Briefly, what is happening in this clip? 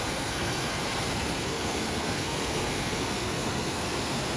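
Large waterfall falling over a rock face into a pool: a loud, steady rush of water.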